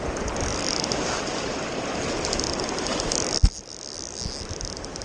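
Rushing river rapids mixed with the rub of a glove against the microphone, broken by one sharp knock on the camera about three and a half seconds in, after which the noise is quieter.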